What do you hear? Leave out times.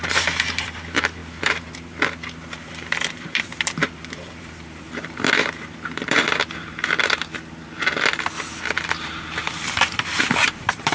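Cornstarch crunching in many short, irregular crisp crunches as it is squeezed in the hands and chewed.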